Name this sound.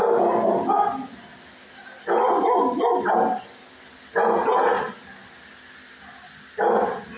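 dog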